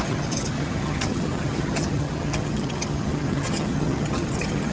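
Steady wash of small waves and wind along a rocky shoreline, with light scattered clicks and scuffs of footsteps on sandstone rock.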